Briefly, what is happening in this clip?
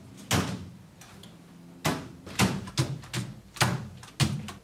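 Computer keyboard keys struck hard one at a time, hunt-and-peck style.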